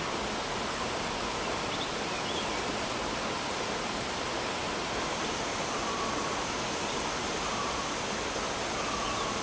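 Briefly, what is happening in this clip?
A forest river stream rushing steadily over rocks.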